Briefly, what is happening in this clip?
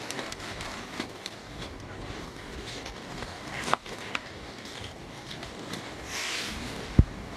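Rustling and crackling of ito-bashō (fibre banana) stalk sheaths and dry leaves being handled and pulled apart.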